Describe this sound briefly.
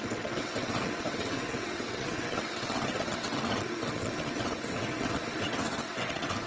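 Electric hand mixer running steadily, its beaters whirring through a creamy cheese batter in a glass bowl.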